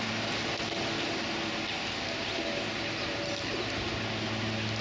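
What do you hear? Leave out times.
Steady low mechanical hum with a few overtones over a constant rushing noise.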